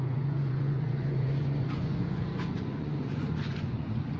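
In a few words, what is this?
engine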